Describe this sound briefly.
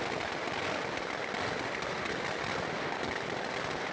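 Firecrackers packed inside a burning Ravan effigy going off in a dense, continuous crackle of rapid bangs.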